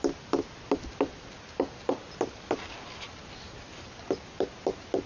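Small wooden-handled sounding hammer striking the bark of a beech trunk: an arborist's sounding test, listening for decay from Fomes fomentarius (tinder fungus). Sharp knocks about three a second, in two runs with a pause of about a second and a half between them.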